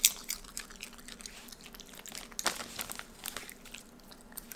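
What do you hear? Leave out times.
A raccoon crunching and chewing Cheetos: a run of small crisp crunches.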